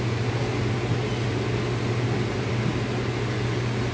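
Steady low hum of a running appliance, with an even hiss over it.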